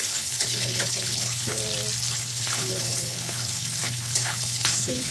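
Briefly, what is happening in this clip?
Chopped pork, garlic, onion and peppers sizzling in hot oil in a wok, stirred with a metal spatula that scrapes and clicks against the wok again and again.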